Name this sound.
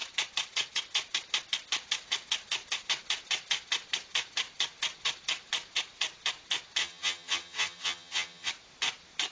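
model air engine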